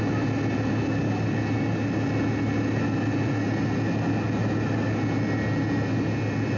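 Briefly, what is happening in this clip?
McDonnell Douglas MD-88's rear-mounted Pratt & Whitney JT8D turbofans heard from inside the cabin near the tail as the jet taxis: a steady loud jet whine over a low hum.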